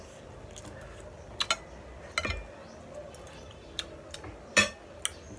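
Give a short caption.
Cutlery tapping and clicking against a plate while eating.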